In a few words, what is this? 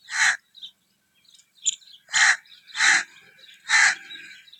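crow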